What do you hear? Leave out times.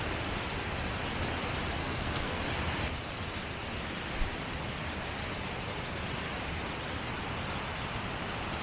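Steady rush of water pouring through a crumbling old dam and its channel, with a few light footsteps on dry leaf litter and one sharp knock late on.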